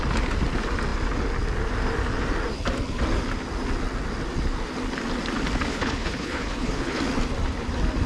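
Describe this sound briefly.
Wind buffeting an action-camera microphone and mountain-bike tyres rolling fast over a gravel trail, with scattered knocks and rattles from bumps.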